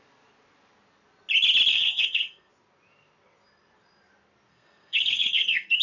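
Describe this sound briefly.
Orange-headed thrush singing loud bursts of rapid, varied, rising and falling notes.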